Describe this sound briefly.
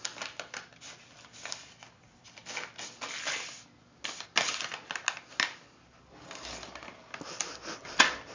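A cat biting and pawing at a plastic treat pouch.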